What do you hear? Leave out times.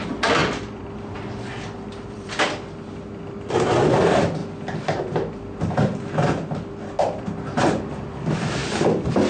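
A taped cardboard shipping box being cut open with scissors: irregular snips, scrapes and knocks of the blades against tape and cardboard, with the flaps rustling as they are pulled back.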